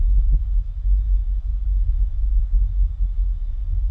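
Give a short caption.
Steady low rumble of background noise.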